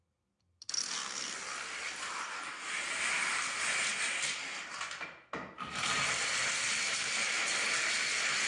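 Plastic dominoes toppling in a chain reaction: a dense, continuous rapid clatter of small tiles clicking against one another. It starts about half a second in and breaks off briefly a little past halfway.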